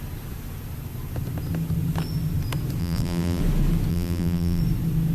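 A few faint computer-mouse clicks, spread over a couple of seconds, over a low steady background rumble.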